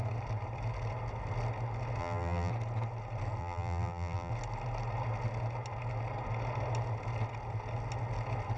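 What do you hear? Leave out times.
Steady, loud rumble of wind and road vibration picked up by a handlebar-mounted GoPro Hero 4 as the bicycle rolls along a paved trail.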